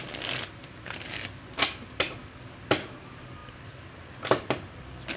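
A deck of tarot cards being shuffled by hand: short rustling riffles, then sharp clicks of cards knocking together at irregular intervals.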